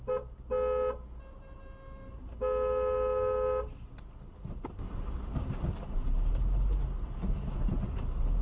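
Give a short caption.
Car horn honking several times: a short toot, a slightly longer one, a faint one.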